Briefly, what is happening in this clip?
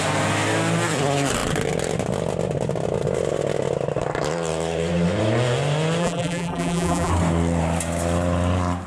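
Rally cars driven hard past the spectators, engines revving up and dropping again and again through gear changes and corners.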